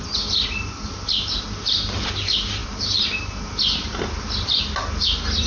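A bird chirping, with short high calls repeated about twice a second. A few sharp clicks stand out, one just after the start and two near the end.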